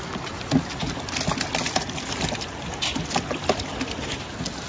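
Freshly netted trout flapping in shallow water in a plastic tub, an irregular patter of small splashes and knocks.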